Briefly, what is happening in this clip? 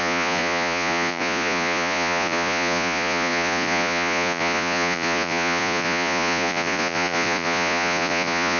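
Small mountain creek swollen by rain, its water rushing and splashing over rocks in a steady, unbroken flow.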